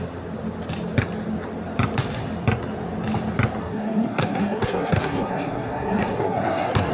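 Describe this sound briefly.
Basketballs bouncing on a hard outdoor court, many sharp separate thuds through the whole stretch.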